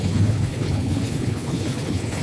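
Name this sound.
freight train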